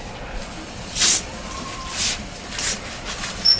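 Plastic packaging wrap crinkling in four short rustling bursts as it is handled.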